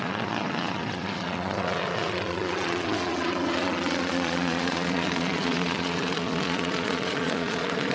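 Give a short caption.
Two Sukhoi aerobatic monoplanes' nine-cylinder radial engines and propellers at full power in a formation takeoff and climb.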